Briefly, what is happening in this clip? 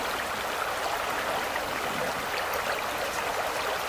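Steady rushing of a shallow river flowing over stones.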